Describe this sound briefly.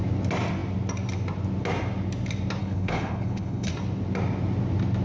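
Metal wrench clinking and knocking against the rear axle nut of an electric scooter while the wheel is being unbolted.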